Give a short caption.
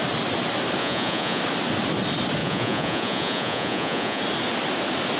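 Steady rush of wind through the trees ahead of an approaching storm.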